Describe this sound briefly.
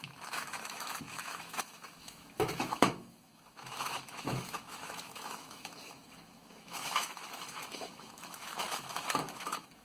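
Clear plastic packaging bags crinkling and rustling as they are handled and pulled open, in bouts with short pauses.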